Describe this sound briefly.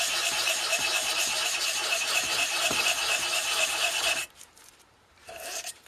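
Hand file scraping across the steel foot of a kickstand clamped in a vise.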